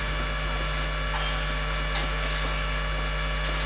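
Steady electrical mains hum, with a few faint, short squeaks of a marker writing on a whiteboard.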